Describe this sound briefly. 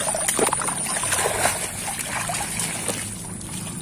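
Muddy stream water sloshing and trickling around a person wading and moving in it, with a few small splashes.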